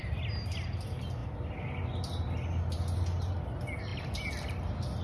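Birds chirping now and then, short falling calls, over a steady low rumble, with a few faint scattered ticks.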